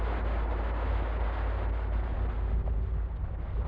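Wind buffeting the camera microphone aboard a sailing yacht under way: a steady heavy low rumble under a rushing hiss.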